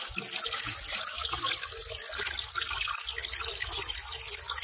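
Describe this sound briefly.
Water running and splashing steadily, the trickle of a small garden waterfall falling into a pond.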